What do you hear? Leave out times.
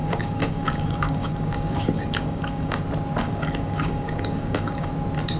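Close-miked biting and chewing of hard-coated ice cream bars: the shells crack and crunch in irregular sharp clicks between softer mouth sounds. A faint steady electrical hum runs underneath.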